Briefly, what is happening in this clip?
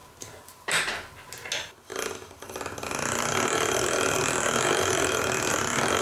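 Hand-cranked bench drill press boring through a knife-handle block held in a small vise.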